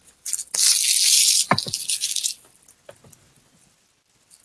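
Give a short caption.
A pack of cigarettes being opened by hand: plastic wrapping and paper tearing and crinkling in several short bursts, with small clicks and taps between them.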